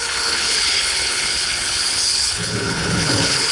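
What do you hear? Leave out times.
Electric arc welding on a bus exhaust pipe.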